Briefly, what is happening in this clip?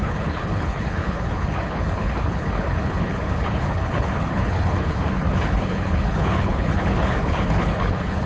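Inside a moving Walt Disney World Mark VI monorail car: a steady running rumble from the train, with a faint steady high tone above it.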